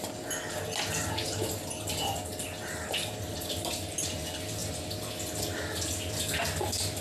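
Sweetened milk bubbling as it simmers in a steel saucepan, with many small irregular pops and the occasional scrape and tap of a spatula against the pan.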